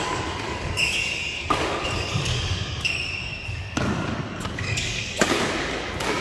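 Doubles badminton rally in a large indoor hall: sharp racket hits on the shuttlecock about once a second, with short squeaks of shoes on the court. A heavier thump near the end.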